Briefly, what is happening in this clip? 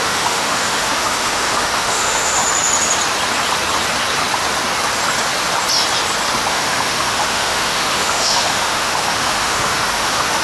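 Steady rain falling.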